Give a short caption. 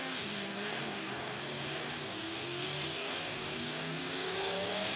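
Engines of several demolition derby cars revving hard at once, their pitch climbing and dropping over and over.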